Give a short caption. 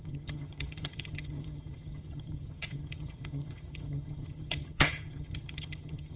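Wood logs burning in a fireplace, crackling steadily with many small snaps and four louder pops spread through, over a steady low rumble.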